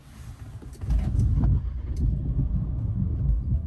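The MG HS's 1.5 T-GDI turbocharged four-cylinder petrol engine starting. It catches about a second in and then runs steadily, quiet at start-up.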